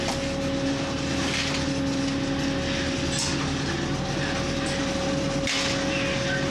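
Fishing boat's engine running steadily with a constant hum, with a few sharp knocks, the loudest nearly six seconds in, as sharks are gaffed and laid on a metal sorting table.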